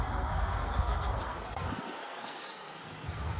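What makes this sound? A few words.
outdoor ambience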